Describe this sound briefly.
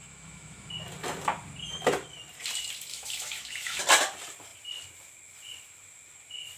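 Dishes being washed by hand.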